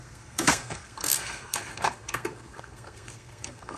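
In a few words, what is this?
screwdriver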